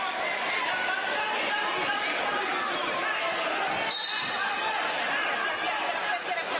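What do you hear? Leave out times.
Spectators' voices and chatter in a gymnasium, constant and echoing around a youth wrestling bout.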